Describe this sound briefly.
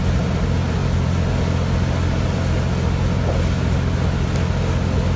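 Boat engine running steadily at cruising speed as a low, even drone, heard from on board, with water and wind hiss over it.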